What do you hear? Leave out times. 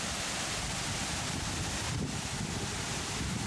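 Several waterfall streams pouring down a cliff into a shallow plunge pool, a steady, unbroken rushing of falling water.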